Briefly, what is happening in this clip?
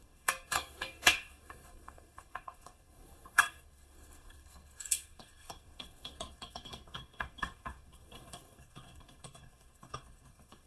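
Small metal nuts and a socket clicking and clinking against a bathroom fan motor's sheet-metal mounting bracket as the nuts are spun off by hand.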